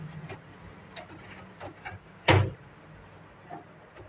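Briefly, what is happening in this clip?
A computer power supply unit being set down and seated in a steel desktop PC case: a few sharp knocks and light clatter of metal on metal.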